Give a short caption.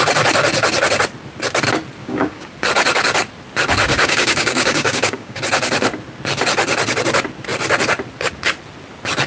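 A half-moon nail file rasping against acrylic nails in short, uneven strokes with brief pauses between them.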